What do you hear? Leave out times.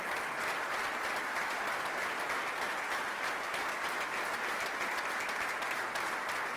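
Audience applause, a large seated crowd clapping steadily after a speech ends.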